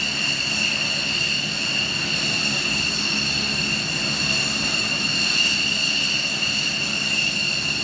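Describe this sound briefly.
Aircraft turbine engines running at idle: a steady high-pitched whine with several higher tones above it, over a low rumble.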